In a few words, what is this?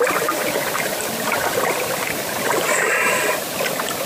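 water splashing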